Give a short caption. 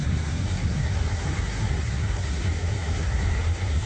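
Twin CFM56-7B turbofan engines of a Boeing 737-800 at takeoff thrust.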